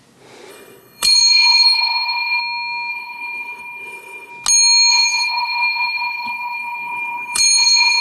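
A small metal bell struck three times, about three and a half seconds apart, each strike ringing clearly with several pure tones that slowly fade.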